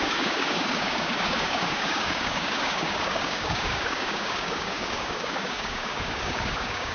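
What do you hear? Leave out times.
A fast-running hillside beck in winter spate, water rushing over stones in a steady, loud rush.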